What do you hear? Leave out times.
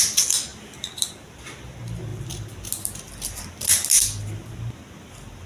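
Scissors snipping through plastic drinking straws.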